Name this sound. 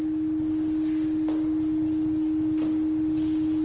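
tone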